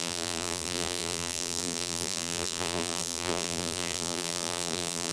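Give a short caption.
A coin hip scarf being handled as the elastic tail is tucked into its fabric casing.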